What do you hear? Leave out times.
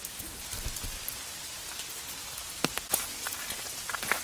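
Steady rain falling in a forest: an even hiss with scattered sharp drop taps, and a few steps on a wet gravel path.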